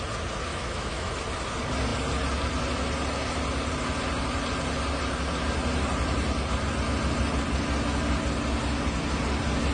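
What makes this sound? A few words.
power trowel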